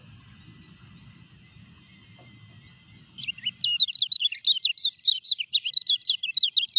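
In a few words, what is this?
white-eye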